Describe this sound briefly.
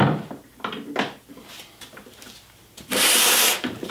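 Cast-iron bench vise being wound shut.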